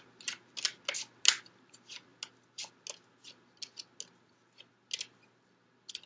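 Oracle cards being leafed through by hand: a string of short, crisp card snaps and flicks, a few a second, busiest at the start, with a brief pause near the end.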